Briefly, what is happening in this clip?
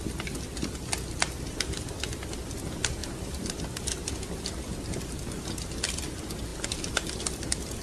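Fireplace crackling.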